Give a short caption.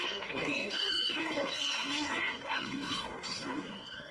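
A lion and spotted hyenas calling in a clash.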